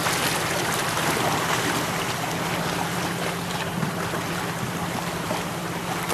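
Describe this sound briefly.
Wind and choppy lake water.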